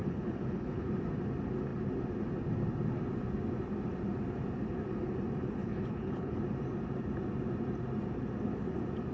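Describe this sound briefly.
Steady car engine and road noise, heard from inside the cabin while driving.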